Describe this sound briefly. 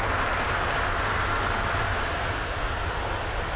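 Boeing 777-300ER's GE90 turbofan jet engines running as the airliner rolls along the runway. A steady rumble and hiss carries a faint whine, and it gradually fades as the aircraft moves away.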